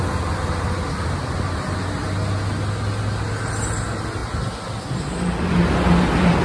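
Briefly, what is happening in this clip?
Road traffic noise.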